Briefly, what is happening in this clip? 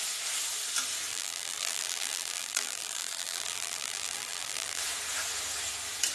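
Onion-and-spice masala with freshly added ground tomato paste sizzling in hot oil in a kadhai, stirred with a spatula that scrapes the pan and taps it a few times.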